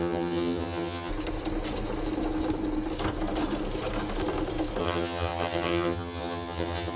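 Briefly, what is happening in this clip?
Bench pillar drill running with a steady hum, its bit fed down into a flattened copper pipe to drill a bolt hole.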